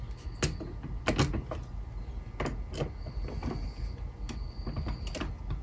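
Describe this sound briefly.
A small Phillips screwdriver turning a screw through a grommet into a Lionel O-gauge flat car. It makes faint, scattered clicks and light scrapes.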